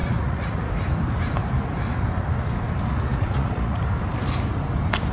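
Outdoor ambience with a steady low rumble and a bird calling faintly, including a quick high chirping trill about two and a half seconds in. A short sharp knock sounds near the end.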